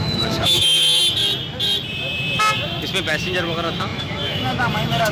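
A vehicle horn sounds briefly, one steady blast about half a second in, over men's voices and the low hum of street traffic.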